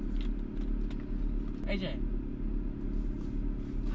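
Car engine idling, a steady low hum inside the cabin.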